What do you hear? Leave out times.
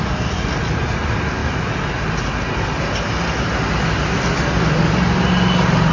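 Steady street traffic noise.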